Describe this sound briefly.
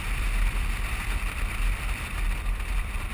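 Driving noise picked up by an action camera mounted on the outside of a moving vehicle: a heavy, fluctuating low rumble of wind buffeting the microphone over a steady hiss of tyres on the road.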